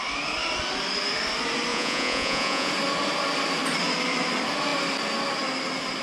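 Children's battery-powered ride-on toy car driving across a tiled floor, its electric drive motors and gearboxes whirring steadily with a slightly wavering whine. The sound eases a little near the end as the car moves off.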